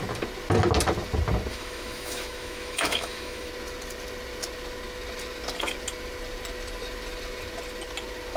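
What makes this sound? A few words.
kitchen utensils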